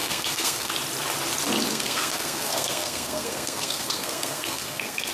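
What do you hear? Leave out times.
Thin potato slices frying in hot oil: a steady sizzle with constant small crackles and pops.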